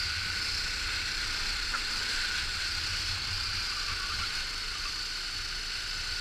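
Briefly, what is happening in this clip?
Go-kart engine running continuously at racing speed, heard close up from a camera mounted on the kart.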